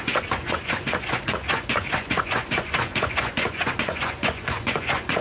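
Battle ropes slapping the floor in fast, alternating drum-roll waves: a quick, even patter of about six slaps a second.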